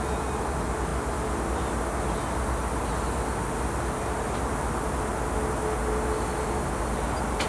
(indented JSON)
{
  "title": "a few kilometers west from the city of Lembork - train stopped",
  "date": "2014-08-14 22:15:00",
  "description": "binaural rec. the train stopped on a red light in the middle of a dark field. distant moan of traffic. dogs bawling into the night. one of the passengers listening to a radio.",
  "latitude": "54.52",
  "longitude": "17.69",
  "altitude": "16",
  "timezone": "Europe/Warsaw"
}